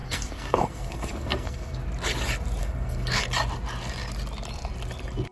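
Ladle stirring thick mashed jackfruit curry in a clay pot. It scrapes along the pot's earthenware side and squelches through the mash in repeated strokes.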